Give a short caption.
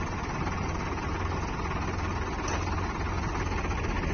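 Diesel engines of two Sonalika tractors working under load as one, with a rotary tiller attached and stuck in wet mud, is towed out by the other.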